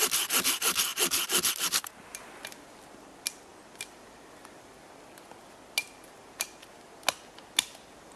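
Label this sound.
hand saw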